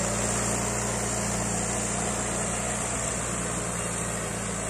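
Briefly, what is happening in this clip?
Backhoe loader's diesel engine running steadily under load while it digs and carries soil.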